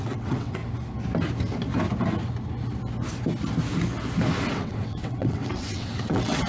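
Lid of a large doll box being lifted off, set back down and shifted into place: a string of knocks and scraping as the lid rubs against the box.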